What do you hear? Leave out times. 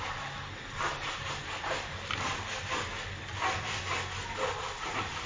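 Leaves and stems of a leafy plant rustling and crackling as a baby macaque pulls at them and clambers through the plant, in a run of short irregular crackles.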